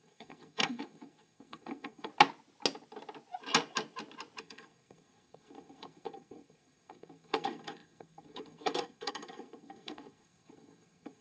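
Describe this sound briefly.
Plastic Bruder toy Mercedes bin lorry on wooden floorboards.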